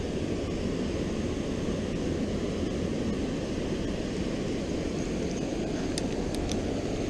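Steady rushing of fast-flowing river water spilling below a dam, an even roar with no change, with a few light clicks about six seconds in.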